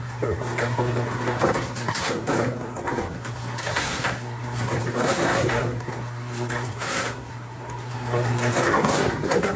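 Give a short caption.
Bowling pinsetter machine running: a steady low motor hum under continuous clattering and knocking of pins against metal as the pins are lifted, carried along the conveyor and dropped into their setting positions.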